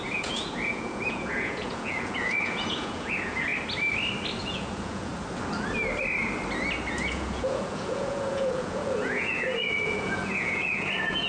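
Wild birds chirping and singing in short, repeated phrases, with a few lower calls about halfway through.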